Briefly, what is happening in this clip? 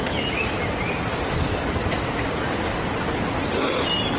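Birds chirping and calling over a steady outdoor hiss.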